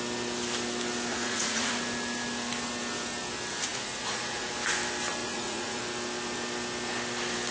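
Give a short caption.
Steady electrical mains hum, a low buzz of several evenly spaced tones that never changes.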